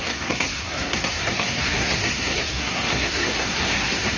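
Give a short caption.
Passenger train passing through a station.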